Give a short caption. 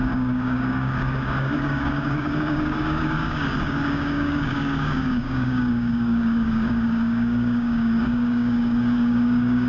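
Turbocharged Suzuki Hayabusa inline-four engine of a Westfield Megabusa race car at racing speed, heard onboard from the open cockpit.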